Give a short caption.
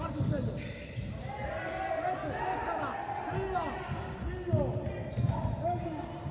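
Indoor basketball play on a wooden court: the ball bouncing and players' feet striking the floor, with shoes squeaking and indistinct shouting from players and spectators, all echoing in the large hall.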